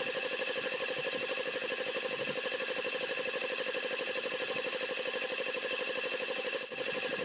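Old piston air compressor running steadily with a fast, even pulsing rhythm, pumping up its tank; the gauge needle is climbing toward the newly raised 80 PSI cut-out. The sound briefly dips near the end.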